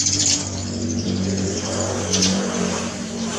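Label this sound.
vehicle engine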